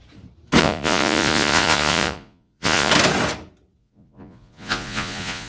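Impact wrench hammering in two loud bursts, a longer one about a second in and a shorter one about 3 s in, loosening the fuel-tank strap bolts, followed by fainter rattling near the end.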